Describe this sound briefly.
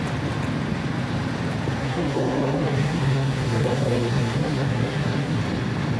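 Motorcycle engine running steadily as the bike rides through a road tunnel, with road and wind noise.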